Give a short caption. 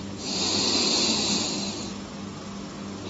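A person breathing slowly and deeply while holding a yoga stretch, with three long, soft breaths.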